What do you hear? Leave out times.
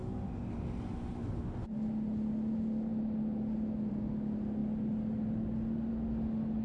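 Bass boat's outboard motor running at speed.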